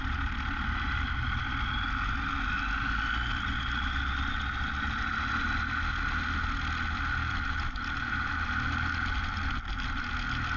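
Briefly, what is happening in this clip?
An RC car driving on pavement, heard from a camera on the car itself: a steady rumble from the tyres and drivetrain under a constant mid-pitched hum. A whine rises in pitch a few times as the car speeds up.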